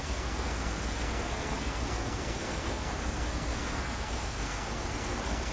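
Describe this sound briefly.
Wind buffeting the microphone of an action camera held out at the bow of a sailing catamaran under way, over the rush of sea water along the hulls. A loud, steady noise with a heavy low rumble that does not let up.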